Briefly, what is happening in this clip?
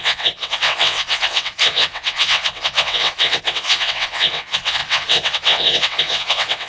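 Continuous typing on an Akko 5075B Plus mechanical keyboard with Akko CS Silver linear switches, PBT double-shot keycaps, a PC plate and a gasket-mounted plastic case: a dense, fast stream of key strikes with a few brief pauses.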